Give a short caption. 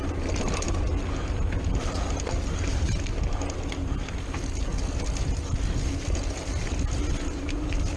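Mountain bike rolling along a dirt singletrack, heard from a chest-mounted action camera: steady wind buffeting on the microphone and tyre rumble, with scattered clicks and rattles from the bike over bumps.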